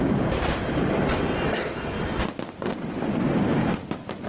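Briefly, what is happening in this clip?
Aerial fireworks shells launching and bursting in quick succession: a dense run of bangs and crackling.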